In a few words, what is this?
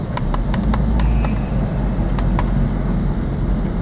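button clicks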